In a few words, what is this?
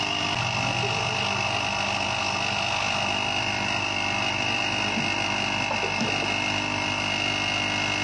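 machine hum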